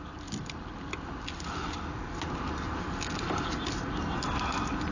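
Small metallic clicks and jingles, scattered and irregular, from a jointed frog lure's hooks and hardware being worked by hand out of a black bass's mouth.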